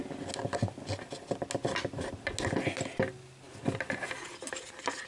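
Scattered light clicks and metal taps from a Betamax video head drum motor being handled by hand while its magnet rotor is pried up. The loudest knocks come about two and a half seconds in.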